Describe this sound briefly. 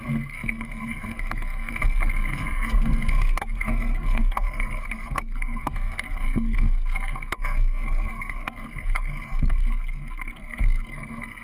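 Water rushing and gurgling along the hull of a Solo sailing dinghy under way, a steady wash with scattered sharp knocks from the hull and fittings.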